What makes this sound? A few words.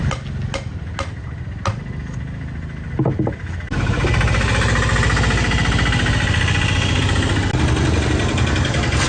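knife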